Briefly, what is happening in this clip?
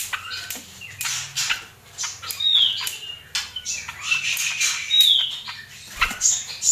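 Caged cucak kombo, a small honeyeater, singing.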